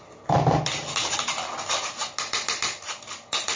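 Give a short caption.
A spoon scraping and rubbing flour through a fine wire-mesh sieve, in irregular strokes with short pauses between them.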